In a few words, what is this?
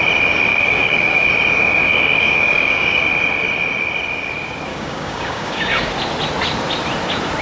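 insects, birds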